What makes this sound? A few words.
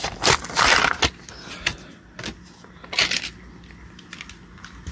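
plastic packaging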